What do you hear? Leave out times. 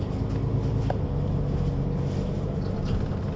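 Mercedes-Benz O 530 G Citaro G articulated bus.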